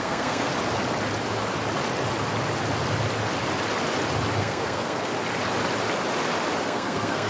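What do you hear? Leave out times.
Whitewater rushing steadily through an artificial canoe slalom channel, with a faint low hum underneath.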